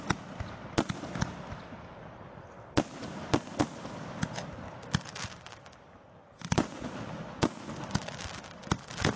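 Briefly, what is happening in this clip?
Aerial firework shells bursting in quick, irregular succession: sharp bangs, often several close together, over a steady background noise.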